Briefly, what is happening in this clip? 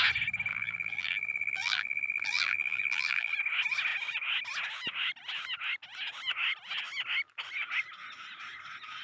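Jungle bush quail call played through a small speaker as a lure.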